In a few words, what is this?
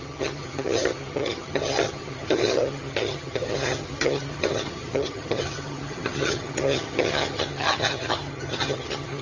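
spoon stirring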